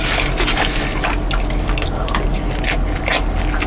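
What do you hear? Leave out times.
A person chewing a mouthful of beef and rice close to the microphone.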